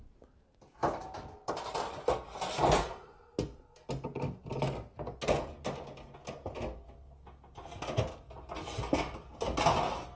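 Metal baking pans and racks clattering and knocking together as they are handled and moved, in about three bouts of clatter.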